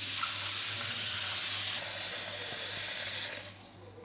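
Water running steadily over cut raw jackfruit pieces as they are washed, stopping a little before the end.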